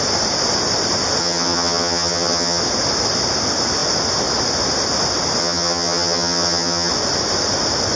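Steady rush of water pouring over the stepped Pulteney Weir and churning in the white water at its foot, heard close to the falls.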